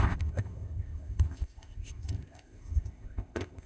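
Light clicks and small metallic clinks from a hand tool working the mounting screws of a wall-mounted towel rack, over a low steady hum. There is a short scrape at the very start, then sparse sharp clicks.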